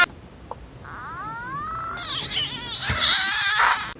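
A frog screaming in distress as a finger pokes at it: rising, wailing cries, then a louder harsh screech that cuts off near the end. A short pitched call from a previous clip breaks off just after the start.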